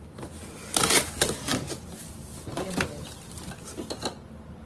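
Handling noise from white plastic hydroponic pipe sections and fittings being pulled out of a cardboard box: a run of scrapes, rustles and light knocks, busiest about a second in, around three seconds and just after four seconds.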